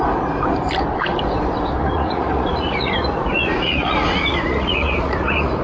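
Small birds chirping in a quick cluster of short calls through the middle, over a steady background hiss, with two faint clicks about half a second in.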